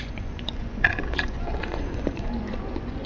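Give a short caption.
A person biting and chewing food close to the microphone, with many scattered sharp clicks and crunches from the mouth.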